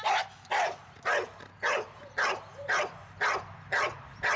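A Malinois-type dog barking in a steady rhythm, about two sharp barks a second. This is the repeated bark a protection-sport dog gives at the blind to hold the helper, the bark and hold.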